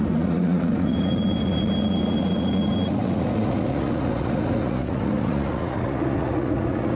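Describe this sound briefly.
Personal watercraft engine running at high, steady revs to pump water up the hose to a flyboard, with rushing water and spray underneath.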